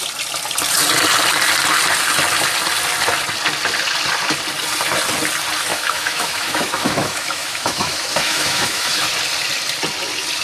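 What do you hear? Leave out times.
Fish steaks sizzling as they deep-fry in hot oil in a metal kadai.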